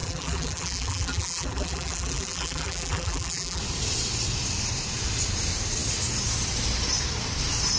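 Norfolk Southern double-stack intermodal train rolling slowly past: a steady rumble of well cars' steel wheels on the rails, with occasional light clicks.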